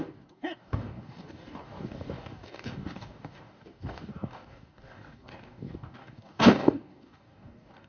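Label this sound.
rifle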